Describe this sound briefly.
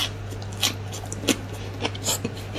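A person chewing close to the microphone, a mouthful of raw leafy greens, with short irregular crunches and clicks over a steady low hum.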